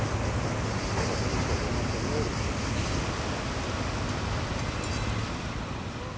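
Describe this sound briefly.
Ocean surf and wind rushing steadily.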